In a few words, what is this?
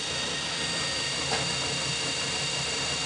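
electric motor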